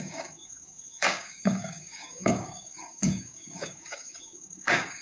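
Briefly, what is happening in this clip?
Wooden rolling pin rolling out paratha dough on a wooden board.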